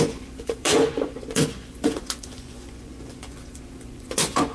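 Sharp clinks and clatters of small hard objects being handled: four about two-thirds of a second apart in the first half, then two more close together near the end.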